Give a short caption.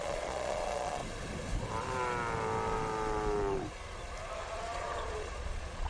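Steller sea lions calling on a rock: three drawn-out, lion-like roars.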